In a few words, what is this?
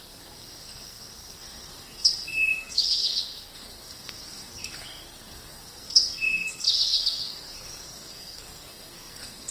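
songbird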